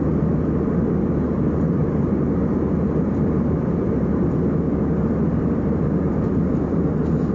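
Steady rushing drone of a jet airliner in flight, engine and airflow noise heard from inside the passenger cabin.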